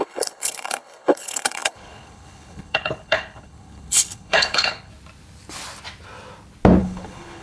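A glass beer bottle being opened on a wall-mounted metal bottle opener: a run of sharp glass-and-metal clinks and a clatter as the cap comes off and drops. A loud hollow knock with a short ring comes near the end.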